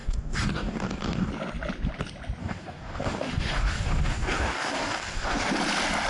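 Legs wading through shallow lake water, sloshing and splashing with each step, getting louder near the end. A few sharp clicks just at the start.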